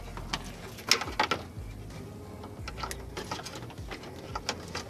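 Aftermarket light wiring harness being handled and laid out across an engine bay: irregular rustling with several sharp clicks and ticks of wires and connectors.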